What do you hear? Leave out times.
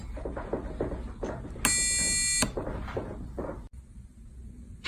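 Piezo buzzer driven by an Arduino beeping in short and longer bursts, about fifteen in all, as tactile push buttons on a breadboard are pressed, with light clicks of the buttons and handling between beeps.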